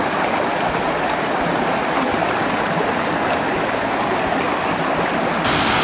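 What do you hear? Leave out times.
Stream water rushing steadily over rocks.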